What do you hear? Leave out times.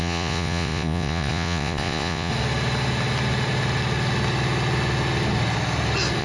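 John Deere 850K crawler dozer's diesel engine running steadily as the machine drives and turns on gravel, with the steel tracks clanking and crunching over the stone.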